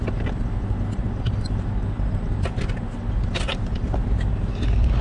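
Small sharp clicks and scrapes of a metal blade against a BGA stencil and chip, several in a cluster past the middle, over a steady low hum; a louder hiss rises near the end.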